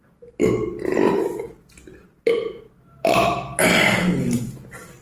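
A man's short wordless vocal noises, burp-like and breathy, four in a row with the longest near the end, as he eats spicy fried chicken.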